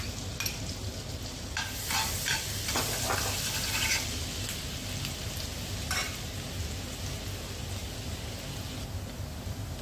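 Grated garlic sizzling in hot oil and butter in a frying pan, with a spoon clicking and scraping against the pan and bowl now and then as it is stirred.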